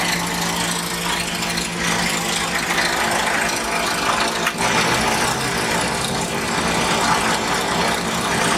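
Car engine idling steadily, with a single sharp click about four and a half seconds in.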